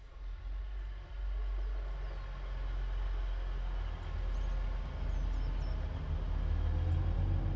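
Multiple-unit passenger train passing through a station, a loud steady low rumble that rises in the first second and grows a little louder near the end.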